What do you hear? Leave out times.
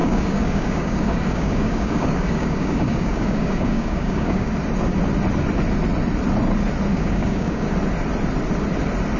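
Car driving at a steady speed, its engine and tyre noise heard from inside the cabin as a steady low drone.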